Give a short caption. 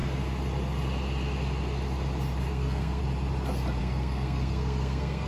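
Bulk feed tanker truck's engine running steadily, a low even drone that neither rises nor falls.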